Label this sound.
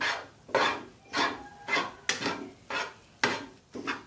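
spatula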